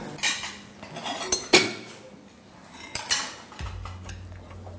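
Plates and cutlery clinking as dishes are cleared and stacked on a dinner table, a few separate knocks with the loudest a little under two seconds in. A low steady hum comes in near the end.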